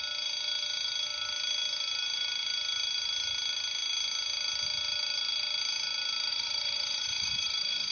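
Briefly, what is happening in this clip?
Two electric level-crossing bells ringing continuously in a steady, high-pitched ring: the warning that a train is approaching.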